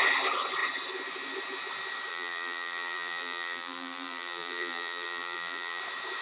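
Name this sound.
hair dryer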